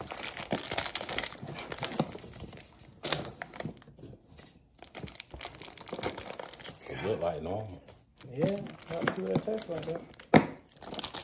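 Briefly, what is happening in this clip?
A Gushers fruit-snack box and its wrapping crinkling and tearing as they are pulled open by hand.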